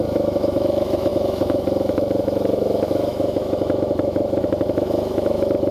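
An engine idling steadily, with a fast, even pulsing beat.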